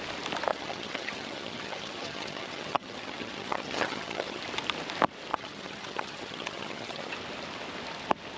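Steady rain falling, with scattered sharp taps of individual heavier drops close by.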